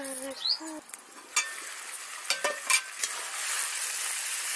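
Spiced vegetable curry frying on high heat in a kadhai over a wood fire: a few sharp metal clinks as the lid comes off and the spatula hits the pan, then steady sizzling with stirring that grows louder near the end.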